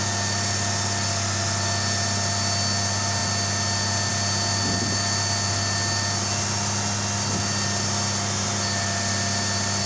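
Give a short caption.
Boom-crane truck's diesel engine idling with a steady, even hum.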